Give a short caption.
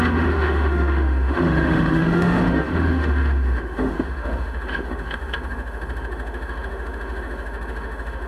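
ATV engine running under way with rising and falling pitch.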